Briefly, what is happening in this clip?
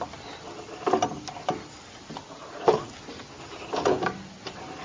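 Rotax aircraft engine being turned over slowly by hand at the propeller to burp its dry-sump oil tank, pushing oil from the crankcase into the reservoir.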